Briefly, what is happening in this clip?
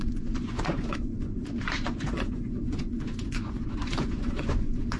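Pages of a spiral-bound binder in clear plastic sleeves being flipped by hand.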